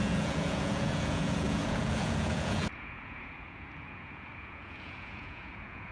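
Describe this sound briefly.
Diesel engine of a Volvo demolition excavator running steadily under load while it pulls down a brick building, with a few sharp knocks and cracks of brick and debris.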